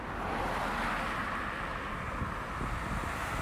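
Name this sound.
car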